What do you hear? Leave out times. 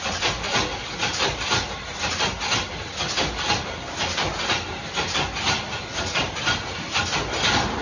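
Workshop machinery running with a steady low hum, under frequent clattering and rattling of thin sheet metal being lifted and handled.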